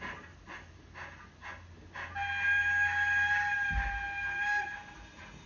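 Model steam locomotive's DCC sound decoder: slow, even chuffing for about two seconds, then a steam whistle blown as one steady tone for about two and a half seconds.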